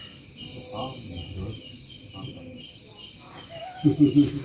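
Crickets chirping steadily in a quick even rhythm, with faint voices behind them and a brief, louder, low-pitched voice-like sound about four seconds in.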